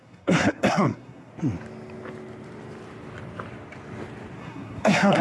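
A man clearing his throat: two short rough bursts about half a second in and another near the end, with a faint steady hum between them.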